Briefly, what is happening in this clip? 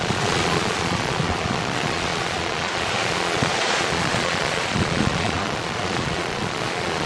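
Sea surf breaking and washing over boulders on a rocky shore.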